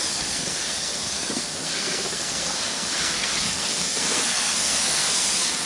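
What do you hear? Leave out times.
Steady outdoor background noise, a wind-like hiss, with a few faint soft ticks and rustles.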